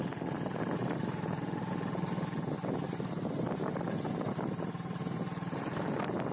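A motorcycle engine running with a steady low hum while the bike is ridden along.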